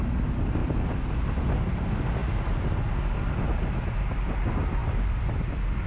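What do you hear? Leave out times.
1998 Chevrolet Corvette C5's LS1 V8 engine running steadily while the car is driven, with continuous road and wind noise.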